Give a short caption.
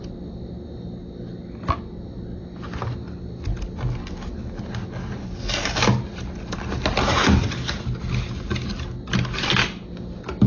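A cardboard hair-dye box being handled and opened on a tabletop: irregular taps, knocks and cardboard rustles, with a few louder thumps as it is set down or pressed against the table.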